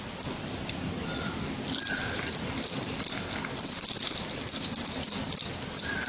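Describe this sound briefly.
Eastern gray squirrel crunching seed close to the microphone: irregular bursts of crisp crackling clicks.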